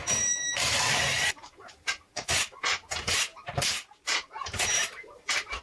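A cordless power tool runs on the car's wheel bolts for about a second and a half, then a string of short sharp clicks and knocks follows as the bolts are worked loose.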